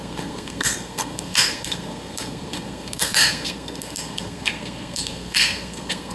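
Kitchen shears snipping and cracking through a cooked crab leg's shell: about a dozen sharp, unevenly spaced clicks and cracks, a few of them much louder than the rest, stopping shortly before the end.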